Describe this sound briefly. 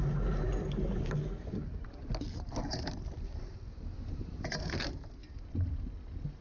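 Small sailing dinghy under way.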